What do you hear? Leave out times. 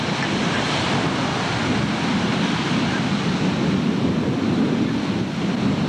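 Ocean surf breaking and washing up the beach, with wind on the camcorder microphone.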